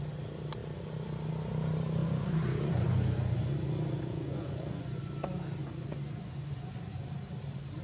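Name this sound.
vehicle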